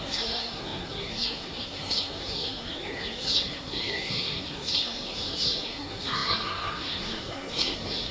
Paul-Lincke-Ufer, Berlin, Deutschland - Morning Birds at Landwehrkanal
Birds and a few humans in an early, summerly Berlin morning. An extended recording with different kinds of birds at different times, sparrows the loudest in the mid part.